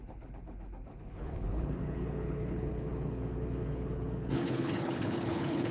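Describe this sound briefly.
Claas Lexion 530 combine harvester: scattered mechanical clicks and knocks.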